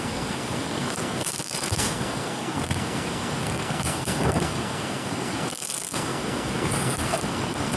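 Fingers handling a tiny miniature toy and its small paper picture-story book: crisp rustling and clicking in three short bursts a couple of seconds apart.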